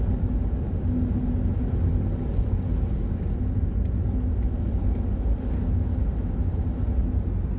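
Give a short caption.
Steady low rumble of a 1997 Subaru TS Type R cruising downhill at an even pace, engine and road noise heard from inside the cabin, with a faint even hum over it.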